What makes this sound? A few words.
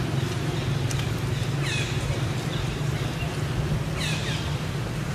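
animal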